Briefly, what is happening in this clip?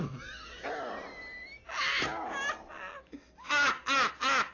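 A man's loud, strained grunts and cries as he forces out heavy reps on a weight machine.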